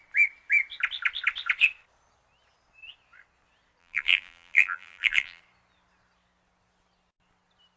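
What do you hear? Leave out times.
A bird singing six short phrases.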